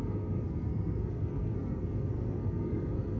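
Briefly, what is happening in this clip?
Steady low rumble of a jet airliner's engines and rushing air, heard from inside the passenger cabin.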